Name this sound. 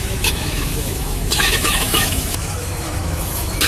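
spatula on wok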